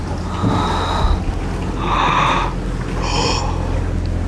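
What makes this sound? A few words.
breathing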